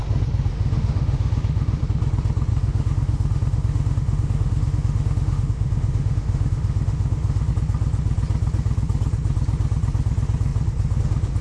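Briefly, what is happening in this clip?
A motor vehicle's engine running steadily under way, with a loud, even low rumble.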